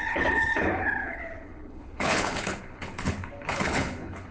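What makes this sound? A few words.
rooster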